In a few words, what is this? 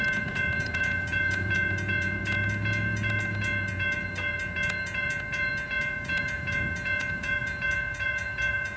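railroad bell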